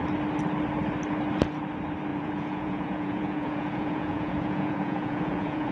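A steady machine hum with a whooshing noise, like a running motor, and one sharp click about a second in.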